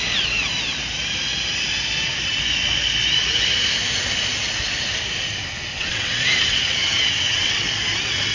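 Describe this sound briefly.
Small electric gear motors of a homemade RC tractor whining as it drives through loose sand and pushes it with its front blade.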